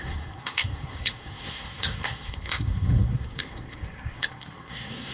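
Metal tongs clinking and scraping against a stainless steel sauté pan as sliced onion rings are turned, in irregular sharp clicks, over a faint sizzle of the onions starting to sauté.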